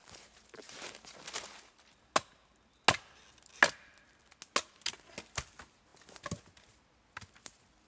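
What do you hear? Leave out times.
A large survival knife chopping sticks of wood.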